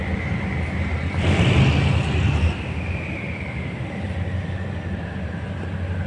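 Railway station sound of idling diesel train engines: a steady low hum, with a high whine that swells about one and a half seconds in and then slowly falls in pitch.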